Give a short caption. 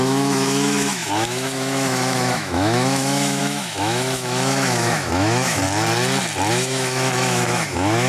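Husqvarna 535RX two-stroke brush cutter running at high revs while cutting grass.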